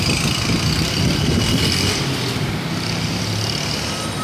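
Road traffic on a multi-lane avenue: cars passing, louder over the first two seconds, then settling to a steady hum.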